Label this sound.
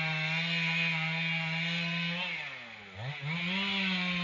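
chainsaw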